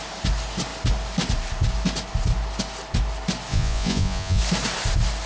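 Hands folding and pressing a pocket square: irregular soft ticks and dull thumps, a few a second.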